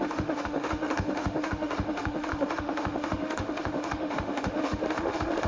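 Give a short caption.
Domestic sewing machine stitching.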